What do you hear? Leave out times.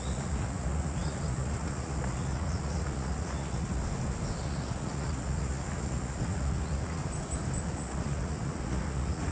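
Insects trilling in one continuous high-pitched drone, with a few faint chirps and a steady low rumble underneath.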